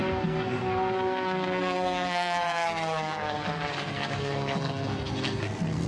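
Pitts S-2S aerobatic biplane's six-cylinder Lycoming engine and propeller droning loudly as it flies a low pass. The pitch sinks toward the middle and then climbs again.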